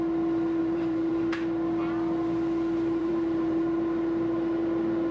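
Workshop dust collector running with a steady hum and rush of air, its hose held to a child's head to suck up loose hair.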